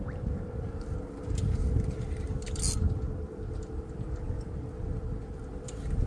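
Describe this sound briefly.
Wind rumbling unevenly on the microphone aboard a small boat, over a steady hum, with scattered light clicks and taps.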